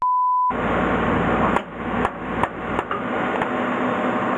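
A short steady censor bleep near the start, then four sharp clicks about half a second apart over a steady machine hum.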